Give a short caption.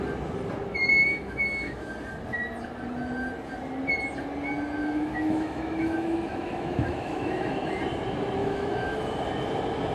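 Hankyu 5300 series electric commuter train heard from inside car 5302 while running, its traction motors whining and rising in pitch in steps as it picks up speed. Short high wheel squeals come through several times.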